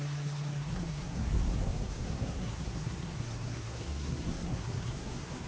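Rain falling on a moving car's windshield and roof, with a low rumble of thunder swelling about one and a half seconds in and again briefly later.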